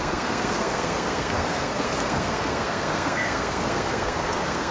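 Steady rushing of flowing water, an even noise with no rhythm.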